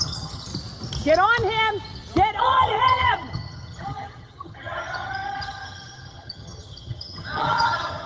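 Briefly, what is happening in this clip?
Basketball game on a hardwood gym court.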